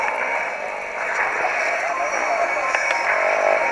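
Indistinct, distant voices that sound thin and muffled, with no clear words.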